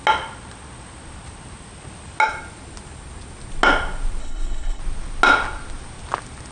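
Rocks striking with sharp, ringing clacks: four hard hits spaced one to two seconds apart and a fainter knock near the end. The third hit is followed by about a second and a half of scraping rumble, like a rock skidding.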